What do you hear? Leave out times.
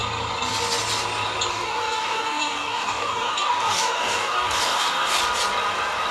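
Radio-controlled Mercedes-Benz Arocs model truck driving.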